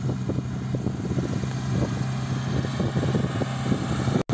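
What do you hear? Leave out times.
John Deere 3140 tractor's six-cylinder diesel engine running steadily under load while pulling a three-furrow plough through the soil.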